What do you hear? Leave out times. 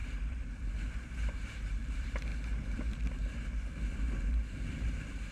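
Wind buffeting a boat-mounted camera's microphone as a heavy low rumble, over water rushing and spraying along the hull of a wooden Graduate dinghy sailing fast in strong wind.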